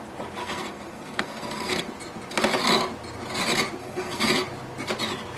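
Tapered hand reamer twisted in the pin hole in the side of a 1929 Gibson L5 archtop, its steel edges shaving the wood in a series of short rasping scrapes, roughly one a second, as the hole is opened slightly to fit the pin.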